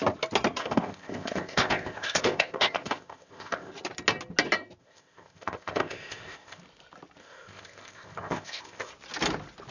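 Rapid clicking, rattling and knocking of fishing gear at the boat's rail while a tuna is being gaffed alongside. It comes in dense bursts, eases off about five seconds in, then picks up again near the end.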